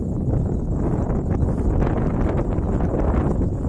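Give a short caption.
Wind buffeting the microphone, a loud, gusting low rumble that swells and dips throughout.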